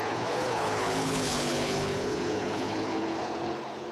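Dragster engine running loud and steady, its pitch dipping briefly about half a second in, then beginning to fade near the end.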